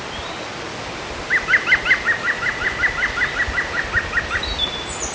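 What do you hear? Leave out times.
Woodland birdsong.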